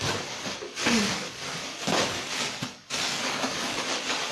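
Thin plastic carrier bag rustling and crinkling as its knotted handles are pulled and untied, with a louder crackle about two seconds in and a brief break about a second later.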